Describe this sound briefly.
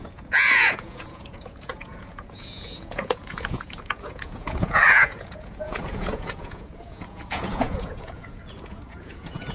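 House crows cawing.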